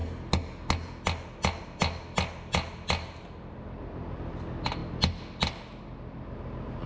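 Hammer tapping small steel block-off plugs into the oil passages of a GM 5.3L LT engine's lifter valley, to shut off oil to the cylinder-deactivation (DOD) lifter solenoids. Quick ringing metallic taps, about three a second for some three seconds, then a pause and three more taps about four and a half seconds in.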